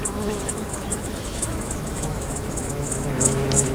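Insects chirping in a quick run of short, high-pitched pulses. A faint low buzz joins about three seconds in.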